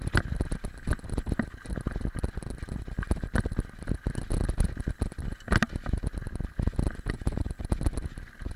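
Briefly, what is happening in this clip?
Mountain bike rolling over a loose gravel road, heard through a camera riding on the bike or rider: tyres crunching on stones, with constant rattling and knocks from the bumps over a low rumble.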